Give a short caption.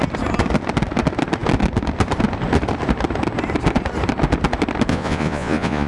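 Large aerial fireworks display: a dense, continuous run of shell bursts and crackle, the bangs following one another so closely that they overlap with no pause.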